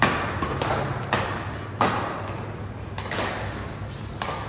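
Badminton rackets striking a shuttlecock in a fast doubles rally: a series of sharp pings, about half a second to a second apart, each ringing briefly in the hall's echo.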